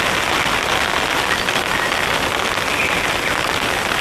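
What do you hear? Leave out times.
Light rain pattering steadily on a tarp.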